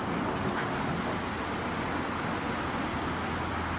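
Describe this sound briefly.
Heavy construction machinery running steadily, with a few faint knocks.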